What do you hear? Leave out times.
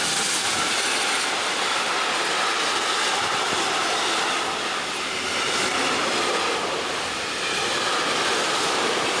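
Freight train of tank-container wagons passing close by on the near track.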